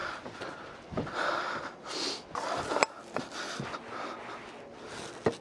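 Rustling movement noise, in short bursts, with a few sharp knocks of footsteps on wooden deck steps.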